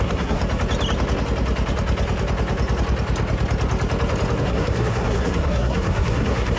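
Engine of a small two-wheel walking tractor running steadily under load with a fast, even pulsing beat, as it drags a two-disc plough through hard, dry soil.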